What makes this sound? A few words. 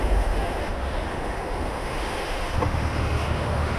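gas torch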